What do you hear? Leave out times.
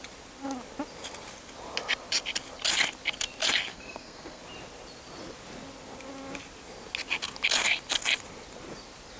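Knife blade scraping tinder on top of a stump.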